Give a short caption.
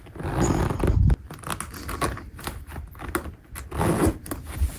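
Black leather back-zip boots being handled and pulled off: rustling and scraping of leather and cloth.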